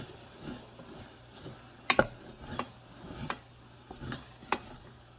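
Wooden spoon stirring thick ketchup-based sauce in a stainless steel saucepan, with scattered knocks of the spoon against the pan, the loudest a little over one and a half seconds in.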